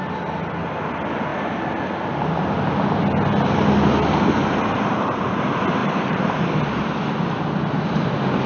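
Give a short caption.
Road traffic: cars and vans driving past on the street.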